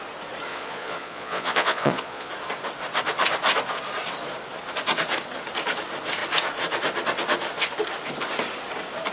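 Small knife blade cutting into a foam motorcycle seat, a rapid series of short sawing strokes in several bursts.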